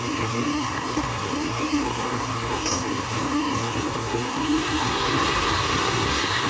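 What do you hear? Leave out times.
Tilt-head stand mixer running steadily, its beater churning butter, brown sugar and egg into cookie dough in a glass bowl.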